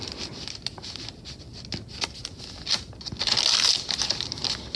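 Paper rustling and crinkling as the stiff, layered paper pages and a paper tag of a handmade journal are handled, with small clicks throughout. A louder stretch of rustling comes a little past halfway.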